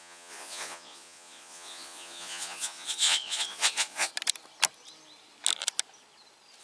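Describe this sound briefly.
Hen mallard used as a live decoy quacking, in single calls and short series.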